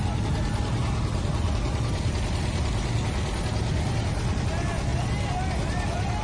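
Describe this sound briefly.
Steady low rumble of a running engine, with voices chattering in the background.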